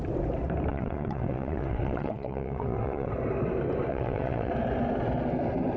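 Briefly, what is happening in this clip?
Sea water slapping and rushing at the surface over a boat's low engine rumble.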